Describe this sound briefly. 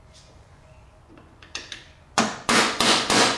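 Hammer driving a roll pin out of a riding mower's steering shaft.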